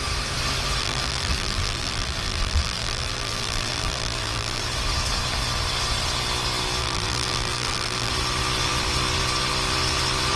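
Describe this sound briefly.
Motorcycle engines heard from on-board cameras while riding at speed, with strong wind noise on the microphone.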